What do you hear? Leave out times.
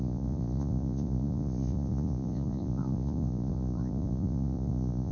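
Steady jet airliner cabin noise in flight: a constant low rumble of engines and airflow heard inside the cabin during the descent.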